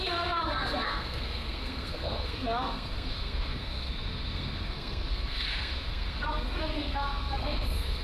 Small village, Birdsong, Traffic Sound